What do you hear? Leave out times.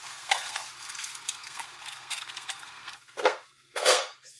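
Clear plastic refrigerator door bins and shelves being lifted out and set down among bottles.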